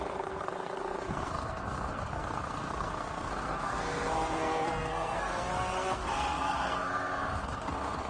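Motorcycle engine running on the move, its pitch rising and falling several times as it speeds up and eases off.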